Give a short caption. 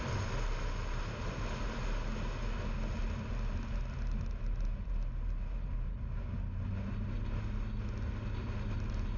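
Car driving along with a steady drone of engine and tyre noise.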